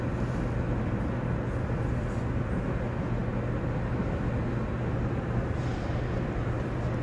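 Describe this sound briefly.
Steady room tone of a large church interior: a constant low hum under a wash of background noise, with a few faint ticks.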